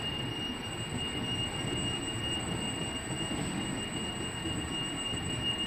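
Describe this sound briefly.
Metal lathe boring out the inside of a large steel ring.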